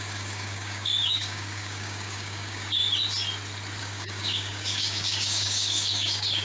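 Small cage birds chirping: a few short chirps in the first half, then chirping almost without a break near the end. Under it runs a steady low hum from the aquarium air pumps.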